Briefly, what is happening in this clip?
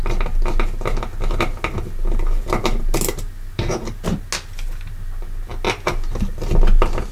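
Small screws being undone with a screwdriver from the hot air gun's cradle bracket. Irregular clicks and light metallic clinks come and go as the screws, screwdriver and bracket are handled and the screws are set down on a cutting mat.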